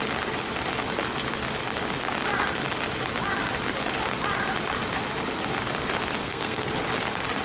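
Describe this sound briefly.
Steady rain falling, a constant hiss dotted with many small drop ticks.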